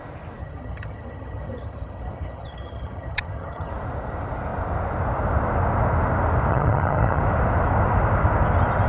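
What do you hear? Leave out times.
Airbus A380's four jet engines on its landing roll.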